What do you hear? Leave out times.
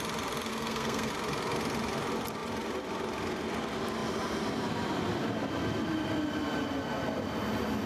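A ČD class 471 CityElefant double-deck electric train runs into the platform and slows to a stop. Its wheels and running gear make a steady noise, with electric humming tones over it.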